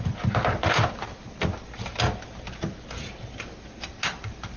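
Laptop's removable plastic battery pack clicking and knocking against the battery bay as it is handled and slid back in. There is a quick run of clicks in the first second, then single sharper clicks about two seconds and four seconds in.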